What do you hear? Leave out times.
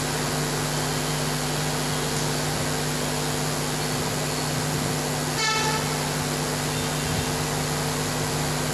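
Steady electrical hum and hiss from the church's sound system.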